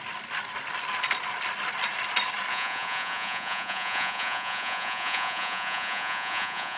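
Manual push reel lawn mower rolling through tall grass: its spinning reel blades whir and clatter against the cutting bar, with the steady clicking of the drive gears. A few sharp clicks come near the end.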